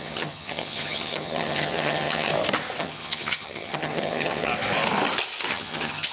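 Skateboard rolling on a half-pipe ramp: a continuous wheel rumble broken by several sharp clacks of the board and trucks.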